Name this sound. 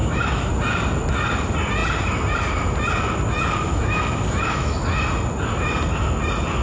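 spider monkey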